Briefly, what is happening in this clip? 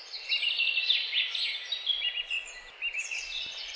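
Forest birdsong: several songbirds singing at once, a dense layering of quick chirps, trills and sweeping whistles.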